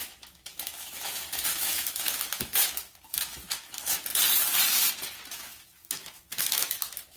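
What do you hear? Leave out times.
Wrapping paper being ripped and crumpled off a gift box by a small child, in irregular bursts of tearing and rustling with short pauses between.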